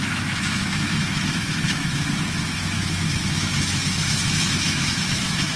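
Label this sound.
combine harvester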